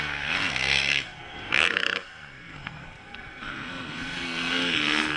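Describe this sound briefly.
Several racing dirt bikes pass close by one after another, their engines revving up and down through the bend.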